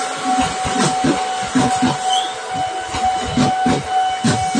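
KRL Commuterline electric multiple unit passing close by at speed, its wheels clacking over the rail joints several times a second, with a steady high tone underneath.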